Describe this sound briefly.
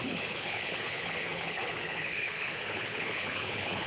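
Plastic toy trucks rolled along a wooden floor: a steady mechanical noise of their plastic wheels and gears.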